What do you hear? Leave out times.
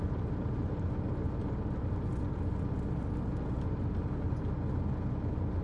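Detroit Diesel Series 60 diesel engine of an MCI D4000 coach, heard inside the cabin from the rear seats, running with a steady drone.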